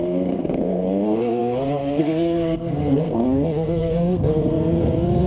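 Yamaha 125cc two-stroke dirt bike engine revving under acceleration, its pitch climbing, dropping sharply about two and a half seconds in, then climbing again.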